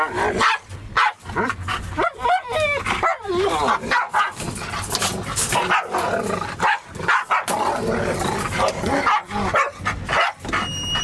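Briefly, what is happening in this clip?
Dogs squabbling in a wire crate: a blue heeler barks, growls and yelps as it drives a shepherd away from its spot, in many short, sudden outbursts. A steady low rumble of the moving vehicle runs underneath.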